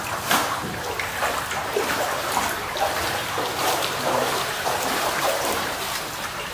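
Footsteps wading through shallow floodwater on a tiled floor, the water sloshing and splashing at irregular steps, over a steady wash of moving water.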